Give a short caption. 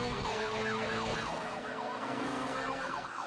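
Emergency-vehicle siren in a fast yelp.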